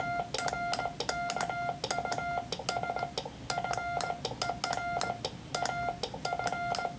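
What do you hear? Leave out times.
Morse code sent with a BaMaKey TP-III miniature iambic paddle: a mid-pitched sidetone beeps out dots and dashes in groups with short pauses between them. The paddle levers click as they are worked.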